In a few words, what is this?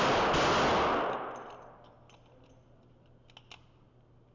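revolver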